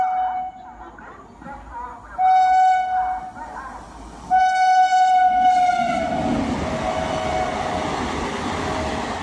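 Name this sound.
train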